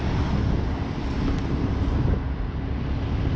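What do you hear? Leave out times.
Motorcycle engine running steadily while riding along a road, with road and wind noise. A few other vehicles pass.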